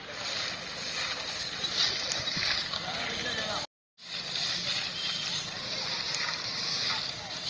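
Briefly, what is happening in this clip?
Outdoor field-recording ambience: steady background noise with faint voices of people nearby.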